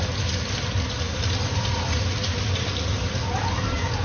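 Hot oil sizzling and crackling as an egg fries in a pan, over a steady low hum, with a brief clink right at the start as the egg is turned.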